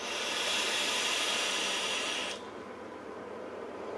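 Steady hiss of a long draw on a vape's rebuildable dripping atomizer fitted with flat-wire coils: air pulled through the airflow holes over the firing coil. It lasts about two and a half seconds and cuts off sharply.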